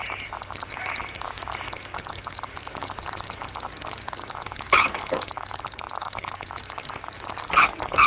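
Crackle and hiss of an old optical film soundtrack, with a few short, louder sounds about five seconds in and again near the end.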